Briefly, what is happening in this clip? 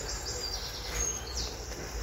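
Songbirds singing short, high, rapidly trilled phrases over and over, with a steady low rumble underneath.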